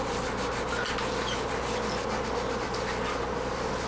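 Fingertip rubbing over drawing paper, smearing pencil graphite to blend the shading.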